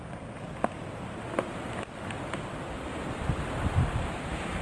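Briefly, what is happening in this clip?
Wind rumbling on the microphone, with a few sharp, light clicks as a knife point picks at a dry, woody oak gall.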